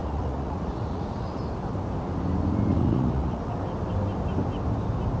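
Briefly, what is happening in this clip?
Garden ambience: a steady low background noise with small birds chirping faintly now and then, including two short runs of quickly repeated notes.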